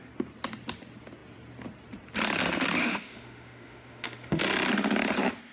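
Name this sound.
power screwdriver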